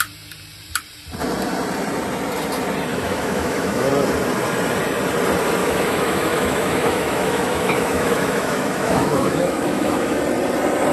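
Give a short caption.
Three sharp clicks of a lighter or igniter.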